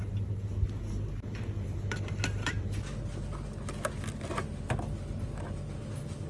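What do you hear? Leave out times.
Aluminium drink cans and a plastic pastry box being picked up and set down in a plastic shopping basket: scattered clicks and knocks over a steady low hum.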